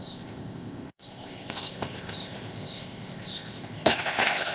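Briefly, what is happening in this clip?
Outdoor ambience of small birds chirping repeatedly, with a few gliding calls and a faint steady hum.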